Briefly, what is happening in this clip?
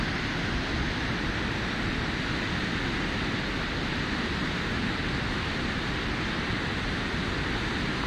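Steady rushing of white water from a fast mountain river, an even noise with no breaks.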